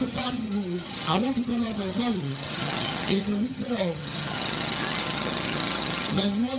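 A man's voice over a microphone in four short phrases, over a steady background hum.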